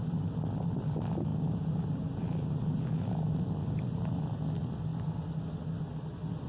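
Kitten purring, a steady low rumble, with a few short soft clicks about half a second in.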